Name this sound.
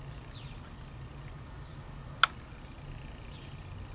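click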